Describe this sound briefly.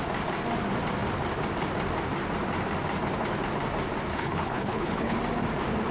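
Steady, unbroken rumbling noise with a faint high whine, like machinery or traffic, and a few faint clicks.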